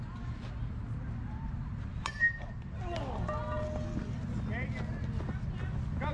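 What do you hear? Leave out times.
Players shouting short calls across a softball field during a live play.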